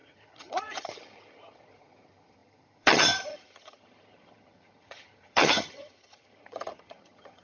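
Tikka T3 bolt-action rifle shots a few seconds apart, with a metallic ring of steel targets. The two loudest shots come about two and a half seconds in and halfway through, with lighter reports about half a second in and about six and a half seconds in.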